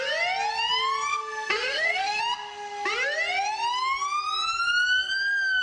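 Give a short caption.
Fire department vehicle sirens.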